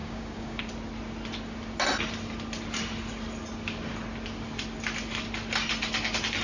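Kitchen utensil sounds: a sharp clack of tongs on a stainless steel pot about one and a half seconds in, then a quick run of rattling ticks from a small seasoning bottle shaken over the food near the end. A steady low hum runs underneath.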